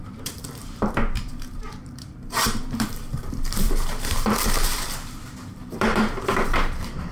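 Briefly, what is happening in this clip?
Trading-card pack wrappers being torn open and crinkled by hand, in irregular bursts of tearing and crumpling.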